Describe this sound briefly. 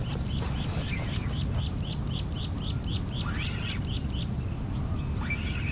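Outdoor ambience of a steady low rumble.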